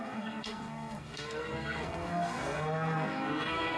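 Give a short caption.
A herd of young cattle mooing, many calls overlapping one over another.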